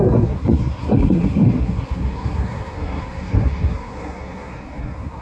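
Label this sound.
wind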